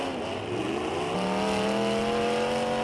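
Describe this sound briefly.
Several demolition derby cars' engines revving hard over and over, their rises in pitch overlapping one another as the cars ram and push in the mud.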